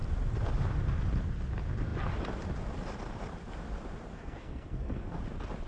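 Wind rushing and buffeting over the microphone during a downhill run on a ski slope. A few brief scrapes of edges on snow come through, one pair about two seconds in.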